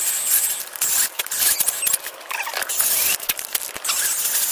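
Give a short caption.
Thread-repair tooling turned by hand in a stripped bolt hole in a DLE 20's aluminium cylinder head, for a PermaCoil insert.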